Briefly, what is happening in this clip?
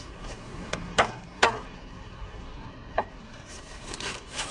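Hammer driving nails into wood: a few sharp, irregular knocks.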